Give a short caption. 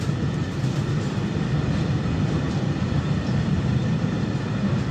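Freight train of loaded container flatcars rolling past on the station track: a steady noise of wheels on rails.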